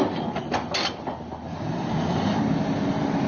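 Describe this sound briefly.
Steel tubing joints clanking against each other and the pipe rack.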